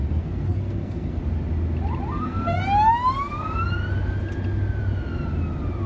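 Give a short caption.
Police car siren.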